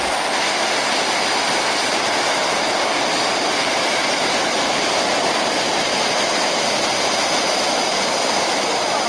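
Ocean surf breaking over a rocky shore: a steady rush of churning white water.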